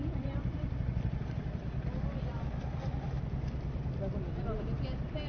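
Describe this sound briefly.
Motorcycle engine idling, a steady low hum, with people talking in the background.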